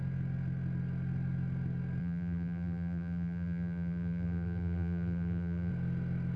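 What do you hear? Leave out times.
2015 Subaru WRX's FA20 turbocharged flat-four idling steadily, heard at the tailpipe through a catless J-pipe and a Remark single-wall axle-back exhaust.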